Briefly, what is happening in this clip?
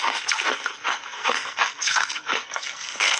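Pink frozen shaved ice dusted with milk powder crunching as it is bitten and chewed close to the microphones. It makes a dense, irregular run of sharp cracks and crackles.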